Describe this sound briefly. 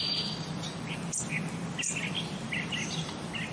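Birdsong ambience on a loop.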